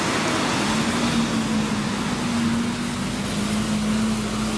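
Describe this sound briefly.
Street traffic on a wet road, with steady tyre hiss.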